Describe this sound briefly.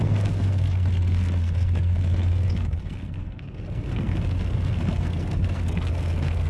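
Heard from inside a Volvo V40 driving through a heavy rainstorm: rain falling on the car over the steady low drone of the engine and tyres.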